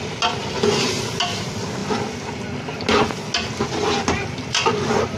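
Steel spoon stirring soaked white urad dal into mutton and ghee in a pressure cooker pot, with irregular clinks and scrapes of metal on metal. Under the clinks runs a steady frying sizzle.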